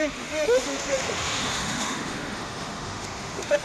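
A passing road vehicle: its tyre and engine noise swells and fades over about two seconds, between brief bits of speech.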